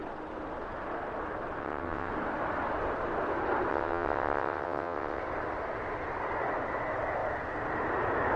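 Jet engines of a landing Boeing 787 airliner: a steady rush that grows louder toward the end as the plane touches down and rolls out on the runway.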